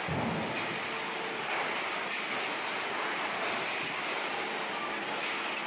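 Machinery of a salmon processing line running steadily, with a faint steady hum and irregular clanks and knocks as fish are moved along the steel line.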